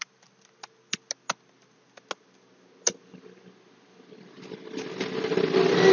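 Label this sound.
computer keyboard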